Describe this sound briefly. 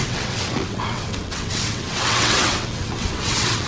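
A body rolling over foam mats: soft brushing and rustling of skin and clothing against the mat.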